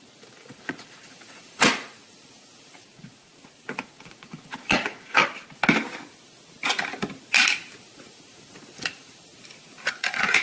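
A plastic pet-food can lid clattering as a cat bats and bites at it on a dishwasher door and a tile floor: a dozen or so sharp, irregular clacks, the loudest about one and a half seconds in, around seven and a half seconds in and near the end.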